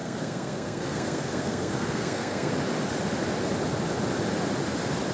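Loud, steady rush of a mountain river in flood, muddy floodwater churning through rapids and standing waves; the river is swollen by days of continuous rain.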